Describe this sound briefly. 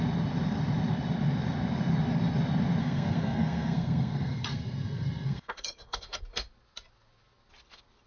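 Venturi propane burner firing inside a homemade forge, a steady low rushing roar.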